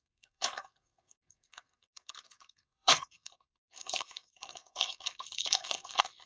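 Wrapper of an AFL Teamcoach trading-card pack being torn and crinkled open by hand: scattered crackles, a sharp snap about three seconds in, then dense crinkling for the last three seconds.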